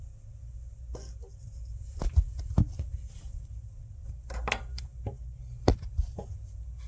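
Scattered light clicks and knocks, about a dozen at uneven intervals, over a low steady rumble: handling noise as a handheld camera is moved about in the tight space under the car.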